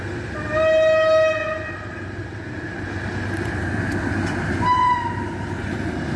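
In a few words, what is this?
train horn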